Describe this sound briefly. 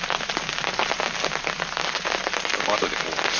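Steady rain falling, a dense, irregular patter of drops.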